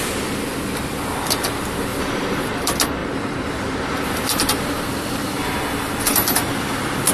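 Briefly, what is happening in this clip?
Braiding machine bobbin carriers and tension arms giving irregular clusters of sharp metallic clicks, several times over, against a steady low hum.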